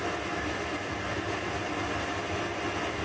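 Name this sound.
vacuum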